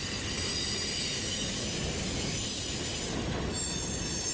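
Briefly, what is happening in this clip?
Freight cars of a Norfolk Southern mixed freight train rolling past with a steady rumble of steel wheels on rail and some clickety-clack. High-pitched wheel squeal comes and goes in several spells.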